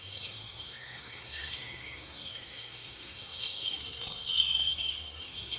Thuin, Belgique - Birds in the forest
A lot and a lot of juvenile Great Tit, Robin, Common Chaffinch, Common Buzzard, cyclists.
Thuin, Belgium, 3 June, 10:35